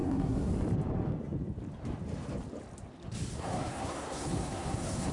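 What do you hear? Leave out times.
Wind buffeting the microphone on an open boat deck, with a steady hum underneath and water splashing as the fish-cleaning table is rinsed. The wind noise drops away abruptly several times.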